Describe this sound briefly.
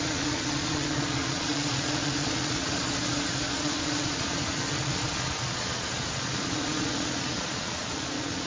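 Rigid PE/PP plastic washing line machinery running: a steady motor hum under a loud, even hiss as shredded plastic flakes pour out of the line.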